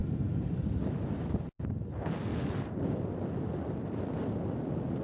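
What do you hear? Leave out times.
Steady wind and road rumble of a moving vehicle heard from on board.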